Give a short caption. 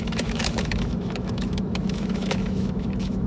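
Steady low hum of a car running, heard from inside the cabin.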